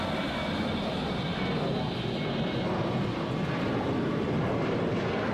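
Jet engines of a twin-engine Boeing 737 airliner climbing out after takeoff: a steady, loud engine noise with a high fan whine on top that fades about halfway through.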